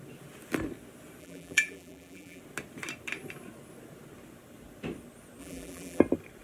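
Glass clinks and knocks as a glass whiskey bottle and a glass mug are handled on a table, a few seconds apart, one clink ringing briefly. Near the end whiskey starts pouring into the mug of lemonade.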